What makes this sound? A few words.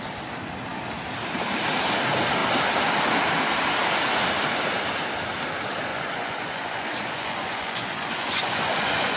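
sea waves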